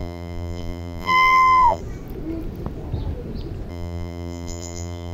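A kitten meows once, about a second in: a single high call of well under a second that holds its pitch and then drops at the end.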